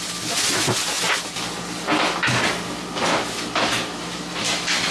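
A refrigerator door being opened and things being handled around it: a string of separate knocks and clatters, the sharpest about two and a half seconds in.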